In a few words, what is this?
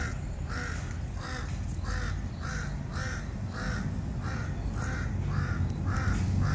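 bird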